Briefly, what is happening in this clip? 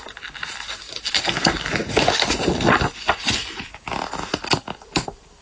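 Paper booklet being handled and its pages turned.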